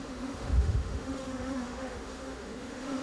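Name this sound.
bees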